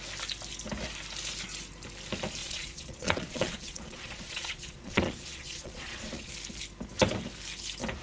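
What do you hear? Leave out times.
Hands squeezing and kneading a wet hamburger mixture of ground meat, egg and panko in a stainless steel bowl: steady squishing broken by irregular wet squelches and slaps.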